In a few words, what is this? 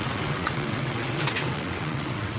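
traffic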